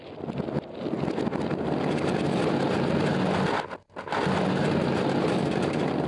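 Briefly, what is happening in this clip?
Dozens of gumballs clattering and rolling as they pour out of a tipped toy microwave onto a tabletop.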